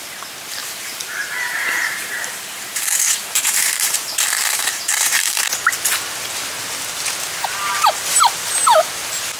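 A stick scraping and knocking inside a coconut-shell bowl as pounded green leaves and water are stirred into paint, in a quick run of sharp scrapes. Later come a few short, high, downward-sliding whimpers from a young puppy.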